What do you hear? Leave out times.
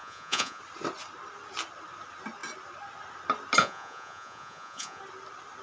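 Aluminium pot lid and kitchen utensils clanking against a cooking pot: a series of sharp metal clanks.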